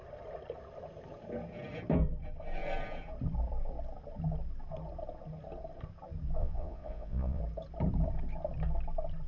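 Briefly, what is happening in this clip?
Underwater sound through a GoPro housing.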